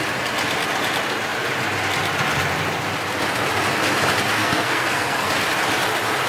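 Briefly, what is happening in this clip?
Model freight train hauled by a Bm 4/4 diesel locomotive running over the layout's track.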